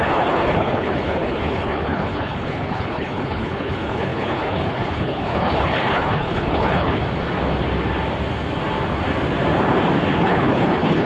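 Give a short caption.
Bombardier CS100 jet's Pratt & Whitney PW1500G geared turbofans at takeoff power as it rolls down the runway and climbs out.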